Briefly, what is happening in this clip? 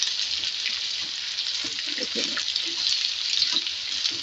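Sliced onions sizzling faintly in hot mustard oil in a kadhai, with fine crackles, as they are stirred with a wooden spatula.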